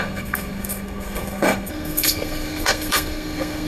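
Tabletop handling sounds as a plastic jar is picked up beside an aluminium pot: a soft knock about one and a half seconds in, then two sharp clicks close together about three seconds in.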